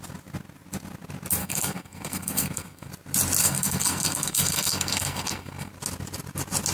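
Small clear plastic parts bag crinkling and rustling as fingers handle and open it, in an uneven run of crackles that is loudest about halfway through.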